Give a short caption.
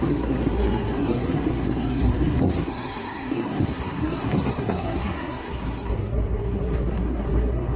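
Railway platform ambience beside a standing passenger train.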